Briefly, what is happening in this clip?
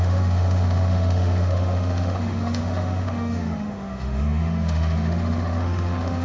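Komatsu D51PX bulldozer's diesel engine running steadily under load, its low note dipping briefly a few times as the machine works.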